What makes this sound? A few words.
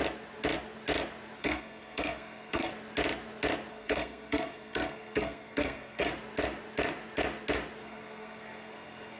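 hand file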